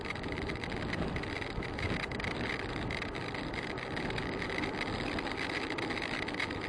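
Steady rushing noise of travelling down a mountain road: wind and road noise on a moving camera's microphone, with motorcycle engines mixed in.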